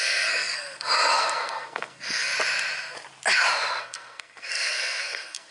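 A woman's heavy, wheezy breathing, about five breaths in and out, as she climbs a steep hill out of breath. She suspects the wheeze comes from air pollution.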